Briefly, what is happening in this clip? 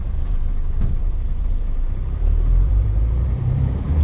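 Scania truck's diesel engine heard from inside the cab, pulling away and picking up speed.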